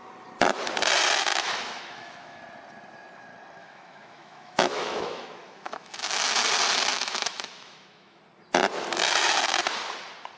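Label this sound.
firework cake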